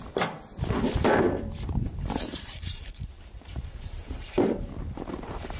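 Footsteps in snow and plastic packing wrap rustling as a sawmill part is handled, with a few sudden knocks, the loudest about half a second in.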